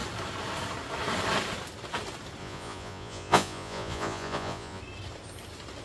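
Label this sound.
bamboo knocks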